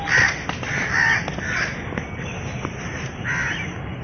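Crows cawing, a run of short calls about every half second, then a pause and one more call. A brief bump sounds just before the end.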